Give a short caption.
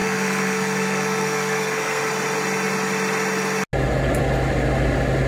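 Steady machine hum with a low drone.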